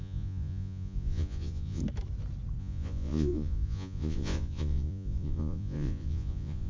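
Wind buffeting the microphone as a steady low rumble, with a run of sharp clicks and knocks from the hands working a fish, a lure's hooks and a landing net in a kayak, and a few short squeaky glides mixed in.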